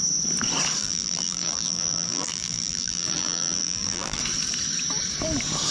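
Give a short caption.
Insects droning in a steady high-pitched chorus, with a few faint scattered clicks over it.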